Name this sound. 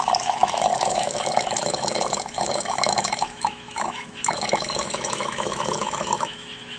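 pouring liquid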